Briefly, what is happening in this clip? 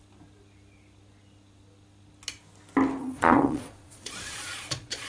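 Screwdriver tightening a screw through two plastic cable clips into a plastic carriage.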